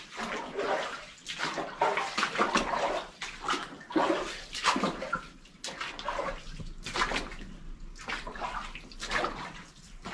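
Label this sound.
footsteps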